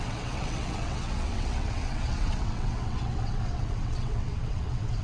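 Dodge Charger Scat Pack's 6.4-litre HEMI V8 rolling slowly at low revs as the car is driven into a shop bay, a steady deep rumble. The exhaust is still stock, with its mid mufflers fitted before the delete.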